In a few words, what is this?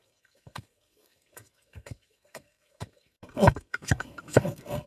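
machete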